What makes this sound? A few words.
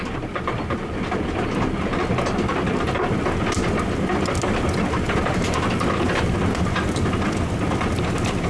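rain ambience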